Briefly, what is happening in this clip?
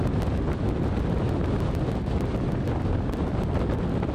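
Steady low rumble of road and wind noise from a car driving along, with wind buffeting the camera microphone.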